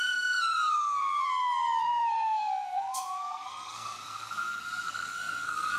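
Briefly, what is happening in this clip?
Fire engine responding with its siren on.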